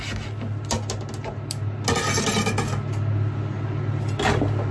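Kitchen knife cutting fuki (butterbur) stalks on a plastic cutting board: a few sharp knocks and a short scraping rustle about two seconds in, over a steady low hum.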